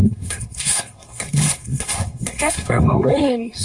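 A boy's voice, speaking indistinctly, ending about three seconds in with a wavering, drawn-out vocal sound.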